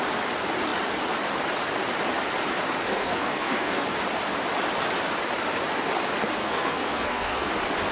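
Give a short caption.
Shallow mountain stream running over rocks, a steady rush of water.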